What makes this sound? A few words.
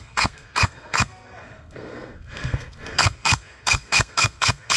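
airsoft gun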